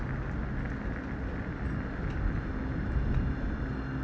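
Sci-fi shipyard ambient soundscape: a steady low industrial rumble with a few faint clicks.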